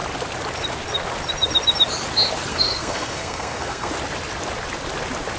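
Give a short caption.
Steady wash of sea water with birdsong laid over it.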